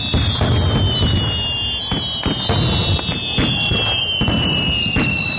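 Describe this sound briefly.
Fireworks.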